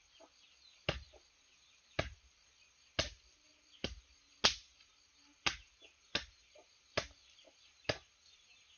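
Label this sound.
chopping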